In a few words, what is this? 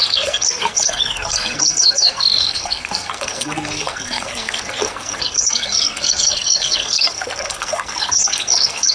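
songbird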